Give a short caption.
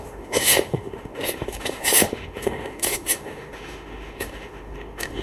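A person slurping and chewing instant cup noodles.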